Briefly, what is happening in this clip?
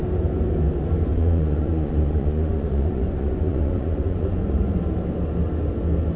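Interior sound of a CNG-powered New Flyer C40LFR transit bus: a steady engine and drivetrain rumble.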